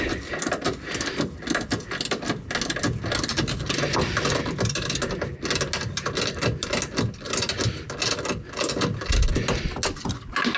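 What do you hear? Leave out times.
Irregular metallic clicks and clinks of hand tools and suspension parts being handled while working on a truck's front strut assembly.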